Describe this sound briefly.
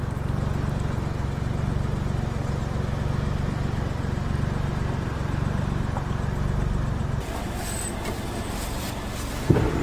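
Steady low engine hum under the sizzle of a steaming pasta pan on a gas range.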